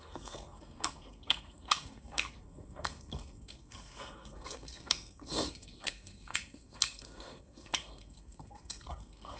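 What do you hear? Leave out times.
A person biting and chewing chicken and rice eaten by hand, with many sharp mouth clicks.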